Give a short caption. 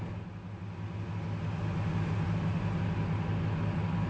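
Fishing boat's inboard engine running steadily, heard from on deck, with a deep, even drone.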